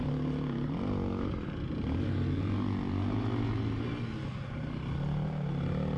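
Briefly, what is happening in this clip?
Motorcycle engine running while riding, its pitch rising and falling with the throttle.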